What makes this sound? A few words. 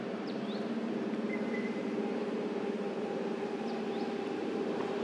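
engine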